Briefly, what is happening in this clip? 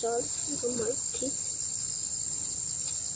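Insects droning steadily at a high pitch.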